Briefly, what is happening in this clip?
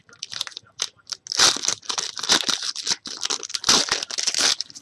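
A foil pack of 2012-13 Panini basketball cards being torn open.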